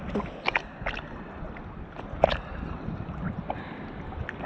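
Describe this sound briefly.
Choppy sea water lapping and splashing against a camera held right at the surface, a steady watery wash broken by irregular sharp splashes.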